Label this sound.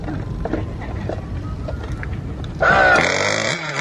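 RC car motor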